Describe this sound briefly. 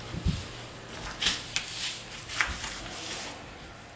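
Pen strokes scratching on a sheet of paper as tally marks and numbers are written, several short separate strokes.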